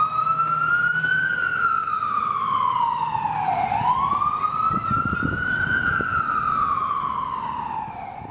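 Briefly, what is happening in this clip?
FDNY ambulance siren in wail mode.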